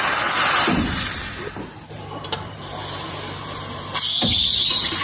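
Nook mini espresso machine's steam wand purging condensate with a loud hiss that fades out about one and a half seconds in. Near the end the steam opens again with another loud hiss as the wand goes into a pitcher of cold milk to steam it.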